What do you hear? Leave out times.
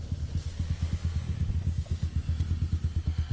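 Dirt bike engine running at low revs with an even, pulsing beat as the bike creeps up a steep grassy track.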